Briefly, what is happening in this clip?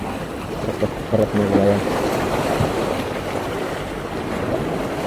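Sea waves washing against rocks, with wind on the microphone: a steady rushing noise.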